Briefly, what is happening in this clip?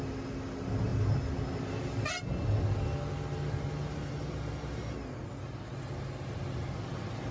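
Bus engine running steadily at highway speed, heard from inside the cab, with a horn sounding on and off.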